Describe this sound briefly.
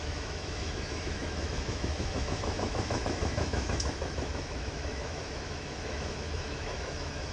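Loaded coal hopper cars of a freight train rolling past, steel wheels rumbling and clicking over the rail joints in a continuous deep rumble that swells and eases a few times.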